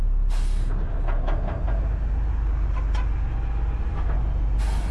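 Front-loader garbage truck's diesel engine running with a steady low drone. Two short hisses of air, about half a second in and near the end, with a few light clicks and rattles in between.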